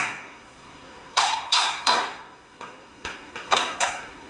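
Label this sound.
metal parts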